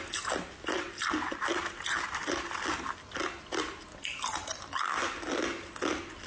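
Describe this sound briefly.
Chunks of hard ice bitten and crunched between the teeth.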